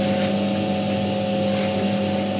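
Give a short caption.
Światowit M4 impeller washing machine running, its SED-110-4 capacitor motor humming steadily while the impeller churns water and clothes in the tub. A few faint clicks come through now and then.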